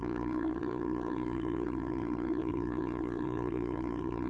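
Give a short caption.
KTM RC 390's single-cylinder engine through an Akrapovic exhaust, running at a steady cruising speed.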